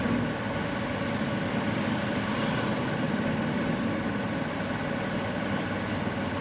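Steady engine and road noise of an open, golf-cart-style pit vehicle driving slowly on pavement.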